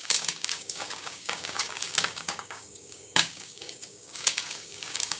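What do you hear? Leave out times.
Homemade gym chalk blocks crushed and squeezed in bare hands in loose chalk powder.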